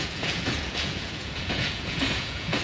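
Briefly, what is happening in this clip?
Freight train of covered hopper wagons rolling past, with a steady rumble and a constant clickety-clack of wheels clattering over the track.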